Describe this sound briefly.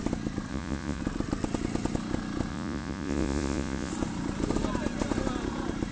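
Trials motorcycle engine running close to the microphone at low revs, with throttle blips and occasional knocks as it picks its way over rough ground.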